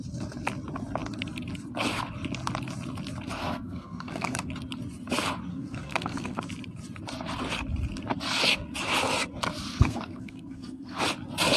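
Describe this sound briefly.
Hands crumbling clumps of slightly damp cement and rubbing and scooping the gritty powder, a dry scraping and crunching made of many small crackles.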